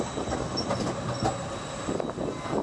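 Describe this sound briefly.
A Basel Siemens Combino tram passing close by on curved track, with a steady rumble of wheels and running gear.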